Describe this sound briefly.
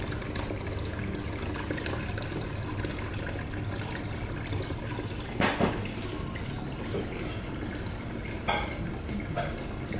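Aquarium filter running, with a steady trickle of water and a faint hum, broken by a few short sharp clicks.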